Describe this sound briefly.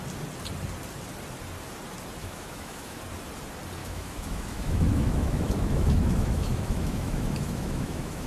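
Steady rain falling.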